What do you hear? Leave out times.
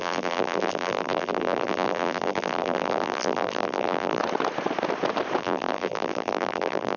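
Steady rush of wind on the microphone of a camera moving alongside a harness race, mixed with a dense patter of trotting horses' hooves and sulky wheels on the dirt track.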